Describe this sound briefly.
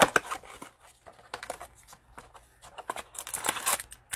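A cardboard trading-card hanger box being torn open by hand, its packaging crinkling and tearing in irregular bursts with short pauses between.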